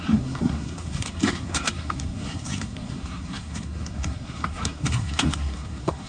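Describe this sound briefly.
Close-up eating sounds: chewing and biting into fried chicken, with scattered small clicks and taps of a plastic fork in a foam takeaway box, over a low steady rumble.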